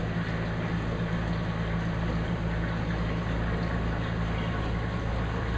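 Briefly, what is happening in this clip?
Reef aquarium equipment running steadily: pump hum with the wash of circulating water.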